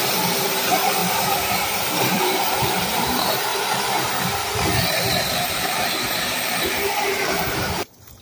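Corded electric chainsaw running steadily as it cuts into a fallen tree limb, its chain dull enough that a new one is advised; the motor cuts off suddenly near the end.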